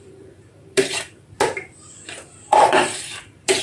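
Metal spoon scraping and knocking against a plastic bowl and a stainless-steel perforated strainer plate while syrupy candied fruit pieces are spooned out, in about five short clinks and scrapes, the loudest a little under three seconds in.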